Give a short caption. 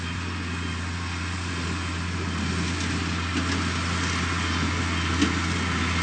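A Case IH tractor's diesel engine pulls a corn-stalk chopper through a stubble field.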